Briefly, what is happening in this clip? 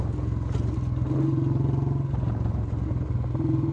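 Royal Enfield Classic 350's single-cylinder engine running under way on a rough road.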